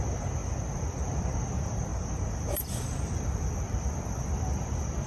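A golf driver strikes a teed ball, making one sharp crack about two and a half seconds in. Insects buzz in a steady high drone throughout.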